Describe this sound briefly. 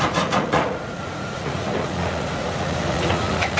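Caterpillar diesel excavators running while their hydraulic breakers pound concrete in rapid strokes.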